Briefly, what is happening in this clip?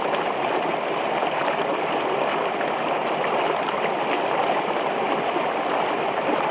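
Shallow, ice-edged stream flowing over rocks: a steady, even rush of running water.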